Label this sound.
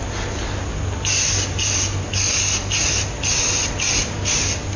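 spray can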